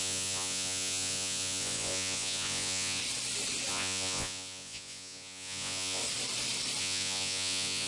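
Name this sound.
frying pan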